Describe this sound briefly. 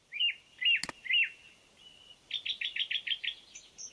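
Birds chirping and singing in short, rapid calls and trills.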